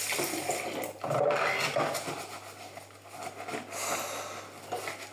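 Washing up by hand at a kitchen sink: tap water running, dishes and utensils clinking and knocking against each other, with one louder clatter about a second in.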